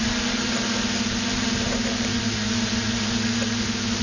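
FPV quadcopter's electric motors and propellers running at a steady pitch, a constant hum over a rushing hiss, heard through the camera mounted on the drone.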